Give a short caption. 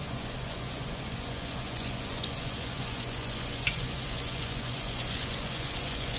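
Flour-dredged chicken tenders frying in hot oil in a stainless steel pan: a steady sizzle with scattered small pops and crackles.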